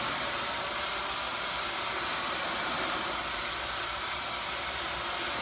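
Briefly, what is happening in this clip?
Hot-water pressure washer jet spraying against a brick wall: a steady hiss that runs without a break.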